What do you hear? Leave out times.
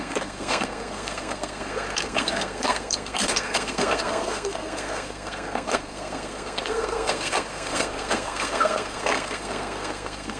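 Irregular sharp clicks, knocks and scrapes of crampons and climbing hardware against rock as a climber moves along a fixed rope.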